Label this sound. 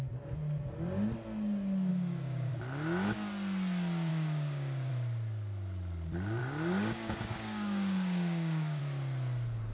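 car engine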